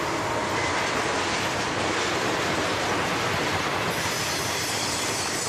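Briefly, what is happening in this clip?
Double-stack container freight cars rolling past: a loud, steady rumble of steel wheels on rail with high-pitched wheel squeal and rapid clicking of wheels over the track.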